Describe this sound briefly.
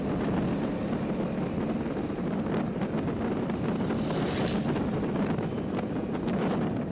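Motorcycle running steadily on the move, its engine buried under heavy wind noise on the microphone.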